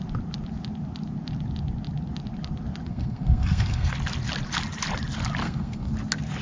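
Low wind rumble on the microphone with light ticking about four times a second, then a sudden louder rush of noise about three seconds in as a fishing rod is cast, the lure splashing down on the water.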